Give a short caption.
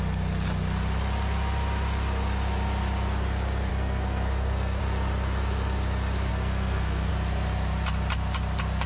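Stick welding: the arc crackles and sizzles over the steady drone of the welding machine.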